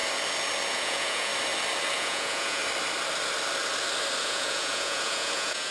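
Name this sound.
belt sander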